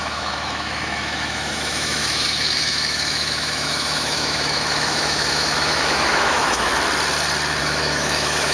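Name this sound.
tractor engine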